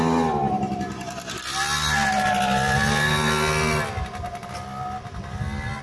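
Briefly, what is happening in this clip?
Moped engine running close by as it rides off, its pitch rising and falling with the throttle.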